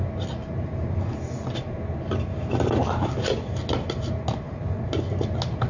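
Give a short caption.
Stainless steel travel mug liner being worked into its plastic outer shell: scattered light clicks and knocks of metal and plastic.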